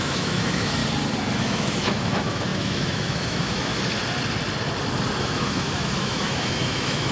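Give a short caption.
Motor scooters riding slowly past, engines running, over the steady noise of a busy street market with people's voices.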